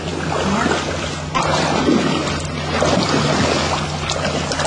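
Shallow stream water running over rocks and splashing around people wading in it, with one sharp knock about one and a half seconds in.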